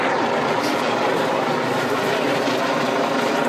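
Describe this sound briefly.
Helicopter flying overhead, its rotor and engine a steady drone.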